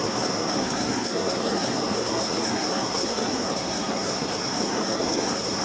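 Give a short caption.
Outdoor insect chorus: a steady high-pitched drone with short, evenly repeated high chirps above it, over a faint background hiss.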